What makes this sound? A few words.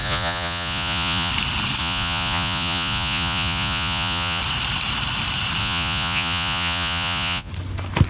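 cooking sizzle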